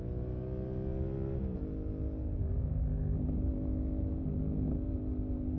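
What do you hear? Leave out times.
Yamaha MT-07 parallel-twin engine, fitted with an SC-Project aftermarket exhaust, heard from the rider's seat while riding through curves. The revs climb and fall again and again.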